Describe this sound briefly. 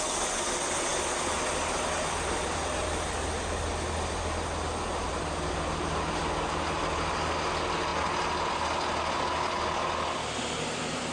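Great Western Railway Class 165/166 Turbo diesel multiple unit moving along the platform: its underfloor diesel engines give a loud, steady low drone over the rush of the wheels on the rails.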